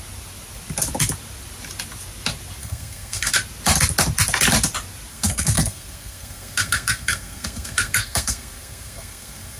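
Typing on a laptop keyboard: faint keystrokes in short bursts with pauses between, the busiest and loudest run about three and a half to four and a half seconds in.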